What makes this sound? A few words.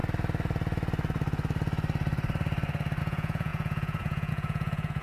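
motorcycle engine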